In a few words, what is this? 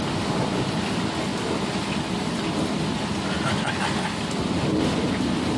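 thunderstorm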